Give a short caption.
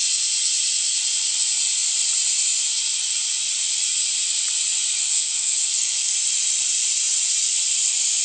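Insects droning steadily in the undergrowth, a continuous high-pitched, hiss-like buzz.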